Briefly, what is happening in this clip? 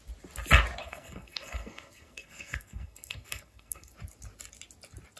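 Small Papillon–Corgi mix dog biting and pushing a wooden tiered ball-track cat toy, making irregular clicks and knocks of wood.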